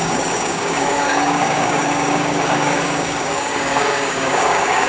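Braun stick blender running steadily in a pot of stewed beans, puréeing them.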